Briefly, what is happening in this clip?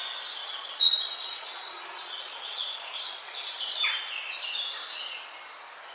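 Birds chirping.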